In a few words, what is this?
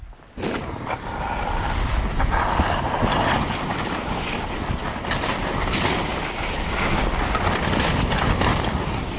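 skis on snow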